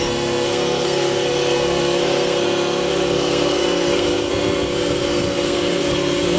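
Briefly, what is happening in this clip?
Small automatic-feed CNC wood lathe running and turning a wooden blank, a steady machine hum with a constant noisy cutting sound.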